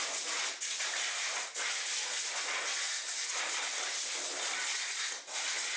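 Compressed-air blow gun hissing loudly as it blows loose dust and lint off a manual rotary screen-printing press, the air cutting out briefly three times.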